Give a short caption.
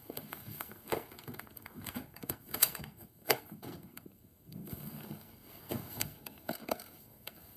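Fabric rustling and crinkling as a quilted comforter is shifted about, broken by scattered sharp clicks and taps.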